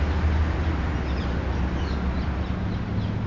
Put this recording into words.
early morning iun suburbian Amastelveen bird in the Handkerchief tree